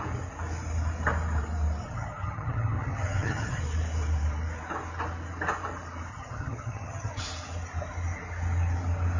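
Diesel engine of a Caterpillar 320C excavator running under load as it digs and swings to load a dump truck: a steady low rumble that swells and eases with the work, with a short hiss about seven seconds in.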